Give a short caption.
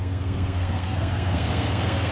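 Dodge Ram 1500 pickup's engine idling steadily with the air conditioning on maximum: an even, low hum.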